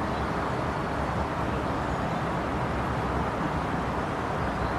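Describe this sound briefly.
Steady outdoor background rumble, like distant traffic.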